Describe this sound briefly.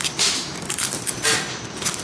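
Hands working insulated electrical wires into a plastic wall box.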